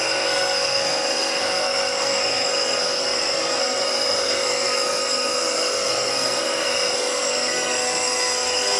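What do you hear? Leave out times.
CNC profile machining center's spindle driving a large face-milling cutter through an aluminum extrusion: a loud, steady whine of several held tones over a hiss.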